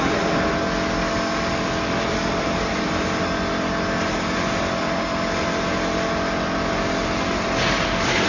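UV flatbed printer running during a print on ceramic tile: a steady mechanical hum with a constant whine from its carriage drive and cooling fans, with a couple of brief louder hissing swells near the end.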